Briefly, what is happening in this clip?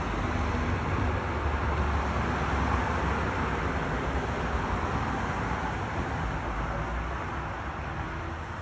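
Street traffic below: a vehicle passes.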